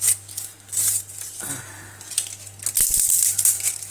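Plastic packet of dried bay leaves crinkling and rustling as leaves are taken out of it by hand, with a cluster of sharp clicks and a low knock about three seconds in, over a steady low hum.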